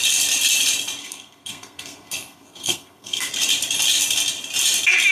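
Plastic baby rattle being shaken in short bursts, a light clattering with a pause in the middle and a single click about two and a half seconds in. Near the end a baby gives a high squeal.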